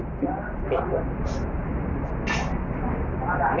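Restaurant dining-hall ambience: a steady background hum with faint voices, and a few sharp clicks, the loudest about two and a half seconds in.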